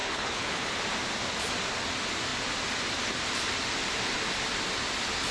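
Swollen, muddy mountain stream in spate, its fast water rushing in a loud, steady hiss.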